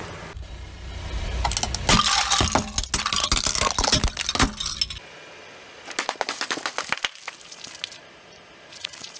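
Car tyre rolling over and crushing hard plastic bowls: a dense run of sharp cracks and snaps as the plastic shatters, loudest in the middle. It cuts off suddenly, followed by fainter scattered crackles.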